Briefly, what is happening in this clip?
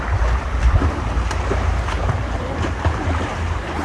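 Seaside ambience: a steady wash of sea and outdoor noise with a low rumble underneath, and faint distant voices of bathers now and then.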